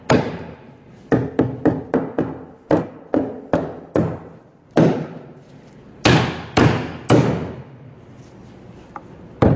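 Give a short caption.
Hammer driving nails into wooden boards: sharp, ringing blows in short runs of a few strikes each, with pauses between the runs.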